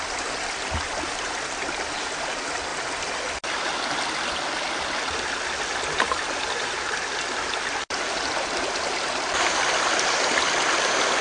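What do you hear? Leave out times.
Steady rushing of a stream over rocks.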